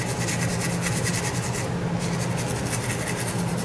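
Wet toothbrush scrubbing the oil-soaped rim of a Medico Guardsman briar pipe bowl: a steady, rapid scratchy brushing of bristles on wood, working loose the caked carbon lava.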